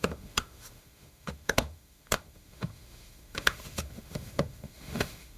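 Scattered small clicks and scrapes at irregular intervals as a small flathead screwdriver pries at and bends a crimped-on, non-reusable hose clamp on a dishwasher circulation pump's hose to loosen it.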